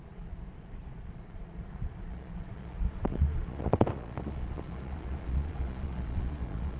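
An electric passenger train running along the overhead-wired main line behind the fence: a steady low rumble and hum that grows gradually louder. A cluster of sharp cracks and clicks comes about three and a half seconds in.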